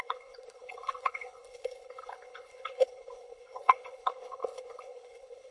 movements of waters on the bottom of the forest's lake
Lithuania, 24 September